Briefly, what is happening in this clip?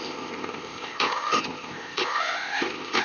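Lure-coursing machine's motor revving in repeated pulses, the pitch rising with each burst.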